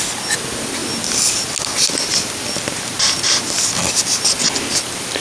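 Fingers handling a small plastic starship model close to the microphone: soft rubbing and rustling with a few sharp little clicks, a quick cluster of them about one and a half seconds in.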